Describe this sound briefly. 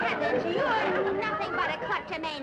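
Speech: several people talking over one another.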